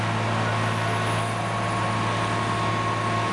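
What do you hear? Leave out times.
Tigercat LH845C tracked harvester's diesel engine running steadily while a Log Max 9000 harvesting head works a log, the engine's pitch dipping briefly a few times.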